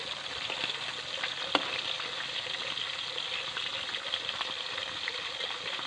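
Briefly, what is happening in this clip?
Needlefish sizzling as they fry in oil in a metal wok, a steady hiss.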